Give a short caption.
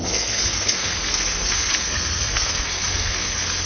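Shakshuka of eggs, tomato sauce and melted cheese sizzling in a frying pan.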